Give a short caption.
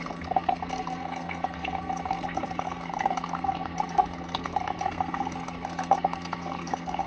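Single-serve brewing machine running.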